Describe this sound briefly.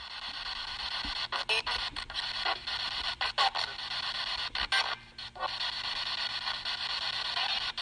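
Spirit box scanning through radio stations: a steady hiss of static broken by choppy cuts and short blips of radio sound as it sweeps.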